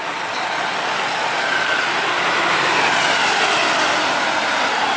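Boeing 747-400 jumbo jet on final approach with gear down, its four jet engines growing louder to a peak about three seconds in and then easing, with an engine whine that falls in pitch as the aircraft passes.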